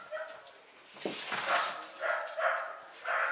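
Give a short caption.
F1b parti labradoodle puppies yipping and whimpering: a run of about five short calls in quick succession.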